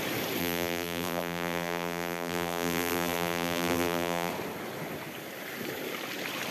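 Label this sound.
sea waves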